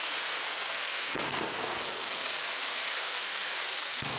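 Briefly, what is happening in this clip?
Fireworks display heard at close range.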